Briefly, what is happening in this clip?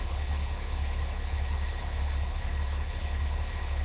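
Fire truck's diesel engine idling, heard from inside the cab: a steady low throb that pulses evenly, with faint steady high tones above it.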